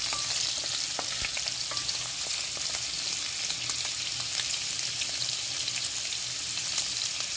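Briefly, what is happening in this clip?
Small shrimp sizzling in hot olive oil and butter in a stainless steel pan.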